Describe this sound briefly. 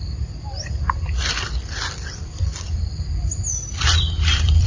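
Forest ambience.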